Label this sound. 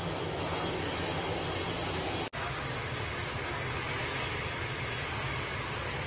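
turboprop aircraft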